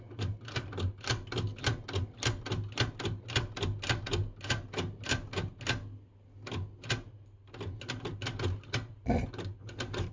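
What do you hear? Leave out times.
The IF bandwidth switching mechanism of a 1961 Rohde & Schwarz ESM 300 valve receiver clicking as the bandwidth control is turned step by step.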